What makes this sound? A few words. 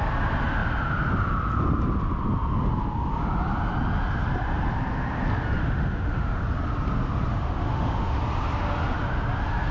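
siren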